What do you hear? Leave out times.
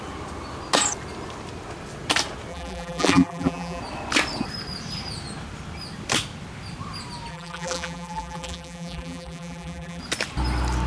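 Chunks of raw beef dropped one by one into an aluminium bowl.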